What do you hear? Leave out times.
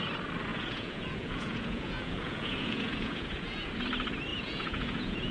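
A colony of gentoo penguins calling, many honking, braying calls overlapping, over a low steady rumble of wind on the microphone.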